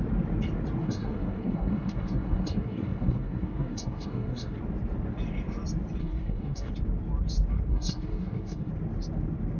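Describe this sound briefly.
Steady engine and road rumble inside a moving taxi's cabin, picked up by a dashcam microphone, with scattered small clicks throughout.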